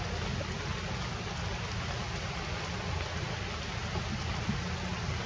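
Steady rushing outdoor background noise with a low rumble underneath, like running water or light rain, and one faint tick shortly after the start.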